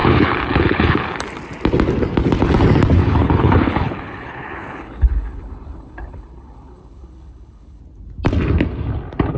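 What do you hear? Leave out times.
Aerial fireworks bursting in rapid volleys of sharp bangs and dense crackling.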